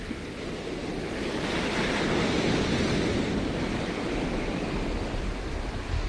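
Ocean surf breaking and washing up a sandy beach, swelling about one and a half seconds in, with wind buffeting the microphone as a low rumble underneath.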